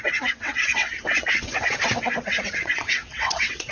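Poultry calling in a rapid run of short calls, several a second at first and then more irregular, from birds being grabbed and handled in a pen.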